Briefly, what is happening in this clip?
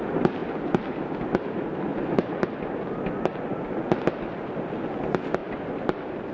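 Aerial fireworks going off in quick succession: a steady, dense crackle with many sharp pops and bangs throughout.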